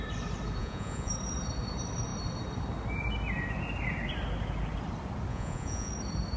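Songbirds singing, faint high whistled notes, some held steady and stepping up or down in pitch, over a low steady rumble.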